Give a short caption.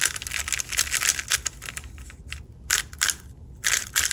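Angstrom Studio MoYu WeiLong WR M 3x3 speed cube being turned fast by hand, in bursts of rapid plastic clicks and scrapes with short pauses between. Out of the box it has a dry, sandy sound despite its factory lube.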